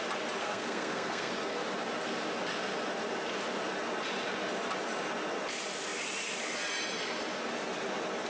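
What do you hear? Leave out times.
CDH-210F-2 handkerchief tissue machine line running with a steady, loud mechanical din.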